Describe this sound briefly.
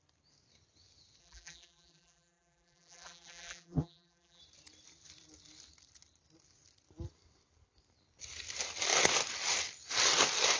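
Dry fallen leaves rustling and crackling as a hand works through the leaf litter while a mushroom is lifted from the soil.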